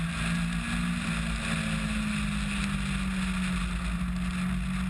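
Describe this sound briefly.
Caterham R300 Superlight race car's engine heard from on board at racing speed, its revs climbing and dropping through gear changes.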